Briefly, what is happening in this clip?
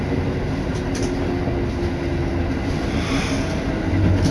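Interior running noise of a Tokaido Line electric train: a steady low rumble with the motors' whine falling slowly in pitch as the train slows, with a few light clicks.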